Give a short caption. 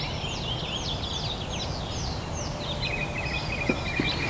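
Many birds chirping and singing together over a low steady rumble.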